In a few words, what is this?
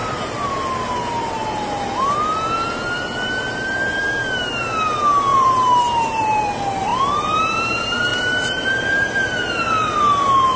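siren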